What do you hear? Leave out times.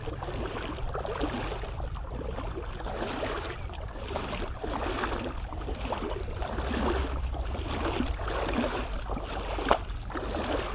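Flooded river water rushing and splashing steadily, with a constant low rumble underneath.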